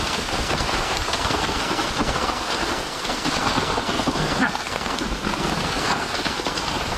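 Steady hiss of heavy rain with a low rumble underneath, as a mountain bike rolls along a wet trail.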